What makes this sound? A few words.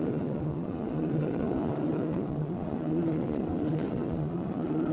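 electric train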